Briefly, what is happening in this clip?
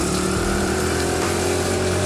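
Single-cylinder four-stroke engine of a Chinese Honda Monkey replica motorcycle running under way.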